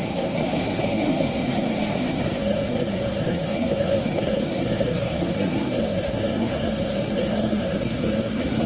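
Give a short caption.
DIY waste oil burner firing a long flame, with a steady, loud rushing noise of burning oil and forced air that holds even throughout.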